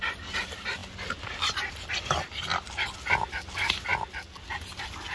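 A dog whimpering in a quick run of short, faint whines.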